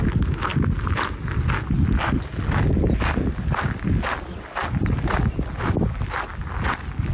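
Footsteps crunching on a gravel path at a steady walking pace, about two steps a second, with a low rumble underneath.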